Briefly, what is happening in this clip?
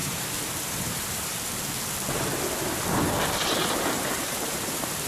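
Steady rain falling with rolls of thunder.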